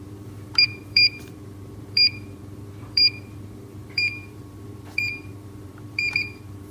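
Galaxy alarm keypad's buzzer giving short high beeps about once a second while the keypad shows the alarm setting. A quick double beep comes first and last.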